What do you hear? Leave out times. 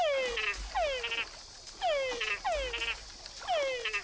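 Two male frogs calling back and forth in a contest of calls, each call a falling whine ending in a quick trill.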